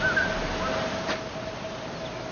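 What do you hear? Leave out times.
Fish eagle calling in the distance.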